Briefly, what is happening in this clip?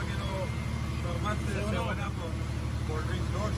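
An engine running steadily with a deep, even drone, under the chatter of many voices.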